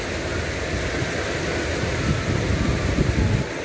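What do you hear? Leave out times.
Water rushing over a low concrete weir, a steady rush.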